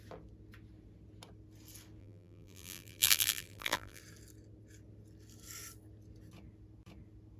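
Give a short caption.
Small plastic toy containers being twisted open and handled with scattered clicks and taps, and tiny beads, sequins and glitter shaken out of them onto slime in short rustling bursts.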